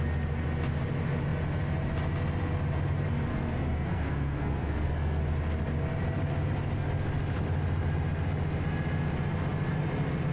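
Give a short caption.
Scania L94UB bus's diesel engine and ZF automatic driveline running at speed, heard from inside the saloon.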